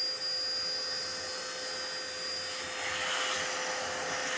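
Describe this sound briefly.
Parkside cordless wet-and-dry vacuum running with its suction hose whistling.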